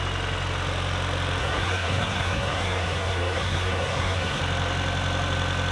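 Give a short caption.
Turbocharged 2015 Honda Civic Si's 2.4-litre four-cylinder idling steadily, running fine after the boost controller install.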